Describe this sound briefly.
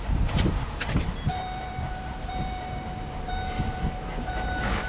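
Low steady rumble of a truck's engine running, heard from inside the cab.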